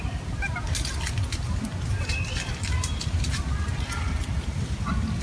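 Several faint, short, high chirping calls with slight upward glides, scattered among a few sharp clicks over a steady low rumble.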